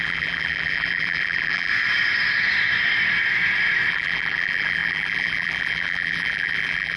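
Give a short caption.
Model railroad train running on the layout, pulled by model diesel locomotives: a steady hum and whine of the motors and wheels rolling on the rails.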